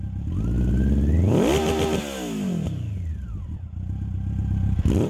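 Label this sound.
motorcycle exhaust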